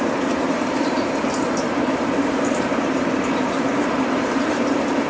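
Steady drone of the offshore supply vessel's engines and thrusters as it manoeuvres in the harbour, with a short sharp click near the end.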